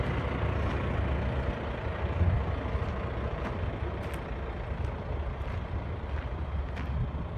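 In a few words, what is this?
engine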